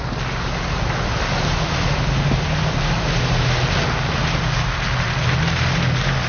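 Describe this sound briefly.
Off-road Jeeps' engines running steadily as they drive through a shallow river ford, tyres splashing and throwing water, with wind rushing over the microphone.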